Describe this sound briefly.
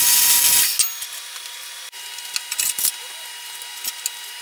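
Horizontal metal-cutting bandsaw cutting square steel tubing.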